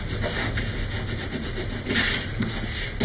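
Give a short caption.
Fingers rubbing and peeling a cardstock paper piece, working dried rubber cement off it: soft, uneven scuffing.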